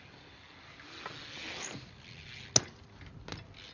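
BMX bike rolling on skatepark concrete: a rising rolling hiss, then one sharp clack about three seconds in, followed by a few lighter ticks.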